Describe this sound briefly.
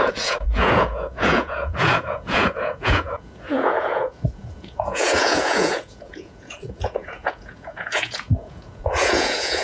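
A person slurping instant ramen noodles in several long, noisy draws.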